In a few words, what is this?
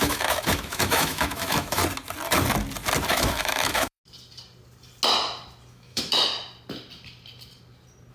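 foam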